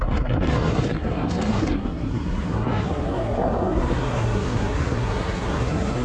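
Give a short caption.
Loud, steady wind buffeting the camera microphone while descending under an open parachute canopy.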